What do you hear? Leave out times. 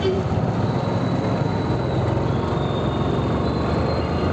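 Motorcycle engine running under way, with wind rushing over the rider's microphone in a steady loud rumble.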